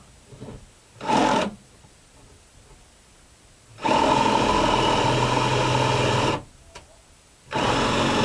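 Ryobi drill boring into wood: a short burst about a second in, then two longer steady runs of a few seconds each with a pause between.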